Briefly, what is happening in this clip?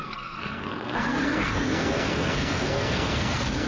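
Twin-turbo LS V8 of a Fox-body Mustang drift car, drifting.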